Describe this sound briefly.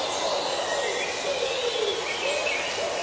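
Tropical forest ambience of calling birds.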